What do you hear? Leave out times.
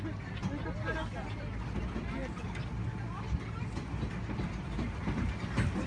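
A vehicle's engine running with a steady low hum while riding along, with faint voices underneath.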